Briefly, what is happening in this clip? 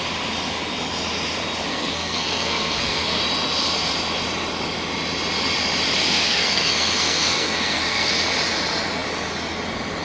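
Bell 407 helicopter's turboshaft engine running with the rotor turning.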